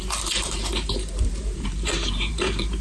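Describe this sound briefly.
A person chewing a slice of pizza with a crisp crust, with faint crunches and wet mouth clicks scattered irregularly throughout.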